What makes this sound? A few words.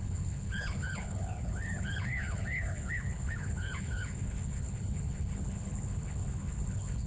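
bird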